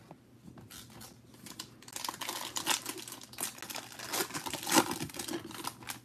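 Foil wrapper of a Panini Prizm basketball card pack being torn open and crinkled by hand, a run of sharp crackles that is loudest in the middle and dies away near the end.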